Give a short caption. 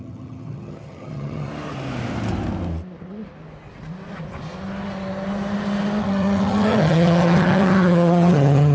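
Rally cars, a Volvo 240 among them, driven hard on a gravel stage in several passes one after another.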